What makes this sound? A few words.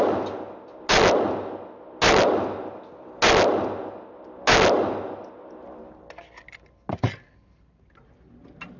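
pistol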